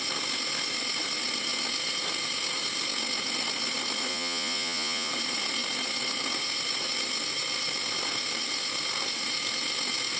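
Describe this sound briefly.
Benchtop drill press running steadily, a constant mechanical hum with several steady tones, as a small bit drills a ring of closely spaced holes through thin sheet metal to cut out a circle.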